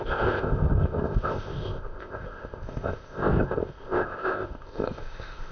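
Small waves lapping and slapping against a stand-up paddleboard, in irregular surges, with a couple of short sharp knocks.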